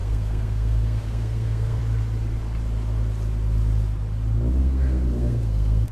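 A vehicle engine running at idle, a steady low hum, with an engine note that rises and falls briefly near the end.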